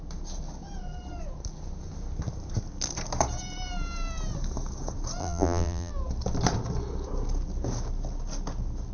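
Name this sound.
kitten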